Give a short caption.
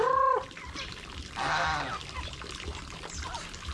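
White domestic ducks quacking in short single calls.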